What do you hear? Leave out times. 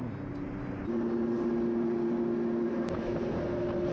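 Jet ski engine running at speed, with wind and water rushing past the camera's microphone.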